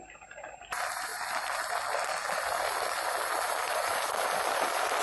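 Diced vegetables sizzling in a pot with a little oil and water, a steady crackly hiss that starts suddenly about half a second in after near silence.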